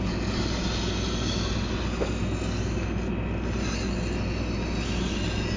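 Sword blade being worked by hand across a wet 1000-grit Shapton Kuromaku whetstone: steel rubbing on stone, steady and even.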